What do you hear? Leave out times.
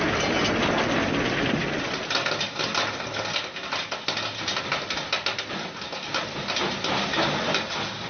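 Stone jaw crusher taking in and breaking large rocks: a dense, steady clatter and rumble of stone knocking and grinding against steel.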